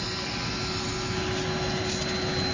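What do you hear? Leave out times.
Gas ring burner under a mono-tube steam boiler running flat out with a steady jet-like roar, while superheated steam hisses out of a brass nozzle, a steady whistle riding over the noise.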